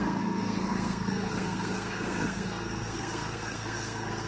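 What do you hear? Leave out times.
Riding lawn mower engine running steadily while pulling a refrigerator across the grass on a tow rope.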